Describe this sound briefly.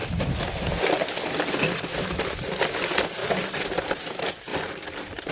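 Folded paper slips rustling and crackling as a hand stirs and shuffles through a heap of them in the bowl of a kettle grill. The crackle is dense and continuous.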